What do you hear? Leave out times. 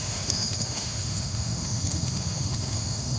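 Steady high-pitched drone of an outdoor insect chorus over a low rumble, with a few short thin high notes and scattered light clicks.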